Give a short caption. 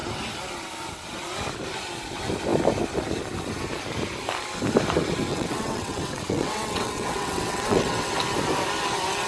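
Small quadcopter drone's propellers whining as it hovers close by.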